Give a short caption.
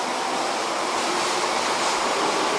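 Toei 5300 series subway train accelerating away from an underground platform.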